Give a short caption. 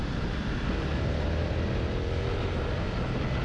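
Wind rushing over the microphone while riding a Yamaha Sniper 150 motorcycle.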